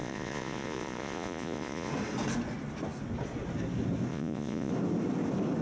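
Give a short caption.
Electric tram running, heard from on board.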